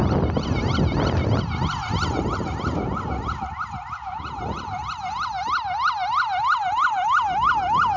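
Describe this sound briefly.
Vehicle siren in a fast yelp.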